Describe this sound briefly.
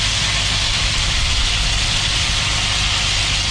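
Chicken pieces frying in olive oil in a large frying pan: a steady sizzle while they brown, with a low steady hum underneath.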